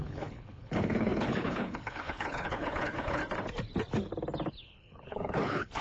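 Loud, pitched creaking and rattling of a house's structure straining, the sign of it giving way. It drops away near five seconds in, then comes back briefly.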